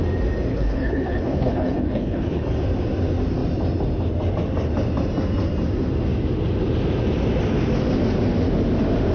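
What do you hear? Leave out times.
A freight train of autorack cars passing close at speed: a steady rumble of wheels on rail.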